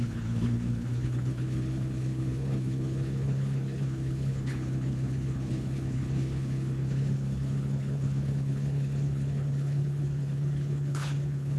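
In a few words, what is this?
motorcycle engine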